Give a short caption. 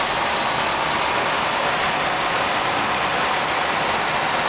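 Steady rushing cockpit noise of a Boeing 737-300 flight deck in cruise at altitude: airflow and air-conditioning hiss at an even level, with a faint steady tone running through it.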